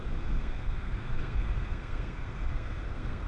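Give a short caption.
River rapids rushing around an inflatable raft, with wind buffeting the camera microphone as a low rumble.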